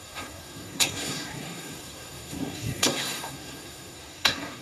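Balushahi deep-frying in oil in a kadhai, a steady sizzle, with a metal slotted spoon clinking sharply against the pan about four times as the pieces are stirred.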